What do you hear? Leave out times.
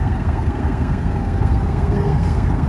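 Heavy diesel earthmoving machinery, a bulldozer and dump truck, running steadily.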